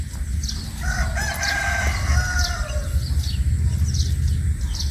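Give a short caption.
Two animal calls over a steady low rumble and a scatter of faint high clicks.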